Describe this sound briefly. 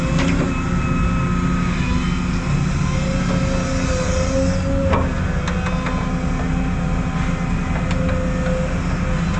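Excavator's diesel engine running under working load, its pitch shifting as the hydraulics work, with a few knocks and clunks.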